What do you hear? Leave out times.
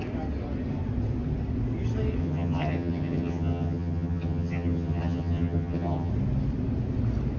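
Steady low rumble of outdoor background noise, with faint voices of people talking in the background.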